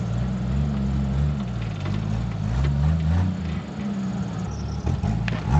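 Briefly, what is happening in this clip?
Vehicle engine idling steadily.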